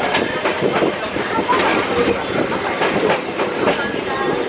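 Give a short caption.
A slow-moving tourist train's steel wheels clattering over rail joints and a set of points, with many irregular clicks and knocks and a faint wheel squeal over a steady running rumble.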